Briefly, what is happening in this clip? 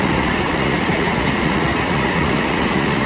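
Steady rushing of churning water in the Carnival Dream cruise ship's wake, with a constant low hum from the ship underneath.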